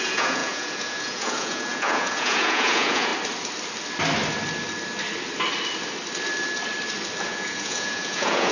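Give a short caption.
Workshop assembly noise: irregular metal knocks and clanks from work on a diesel generator set's radiator, over a steady high whine.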